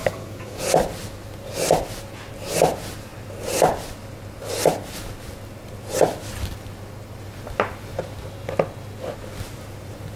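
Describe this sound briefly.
Chef's knife cutting celeriac on a plastic cutting board.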